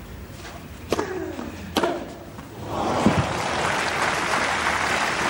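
Two sharp racket strikes on a tennis ball about a second apart, then a stadium crowd breaks into steady applause about three seconds in as the point ends.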